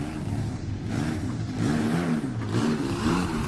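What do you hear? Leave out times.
Engine and propeller of a Yak 54 radio-controlled aerobatic model airplane running at power as it passes low and climbs away.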